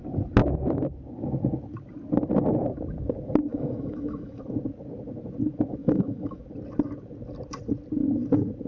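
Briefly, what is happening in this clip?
Underwater sound from a spearfisher's camera: muffled gurgling and rushing water with scattered sharp clicks and knocks, three of them standing out.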